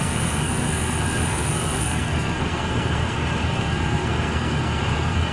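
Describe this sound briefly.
Hardinge HC chucker lathe running with a steady motor and spindle hum.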